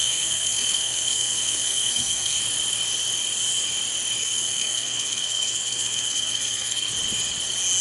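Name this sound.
cricket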